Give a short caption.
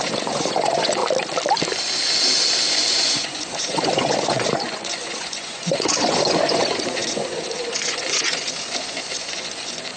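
A scuba diver breathing through a regulator underwater.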